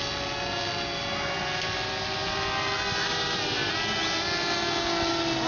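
Several electric radio-control model airplanes flying together, their motors and propellers whining in overlapping steady tones. Some of the tones slide up and down in pitch, and the sound grows a little louder toward the end.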